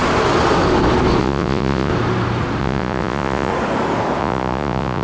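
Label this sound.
motorcycle exhaust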